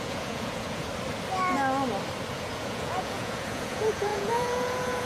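A toddler's voice: a short call about one and a half seconds in, then a long steady 'aah' held for about a second and a half near the end, over the steady rush of a river.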